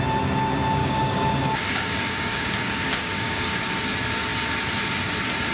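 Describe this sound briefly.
Steady hum and whine of a C-17 Globemaster III's on-board systems running on the ground, heard inside the cargo hold, with a high steady tone over a noisy rush.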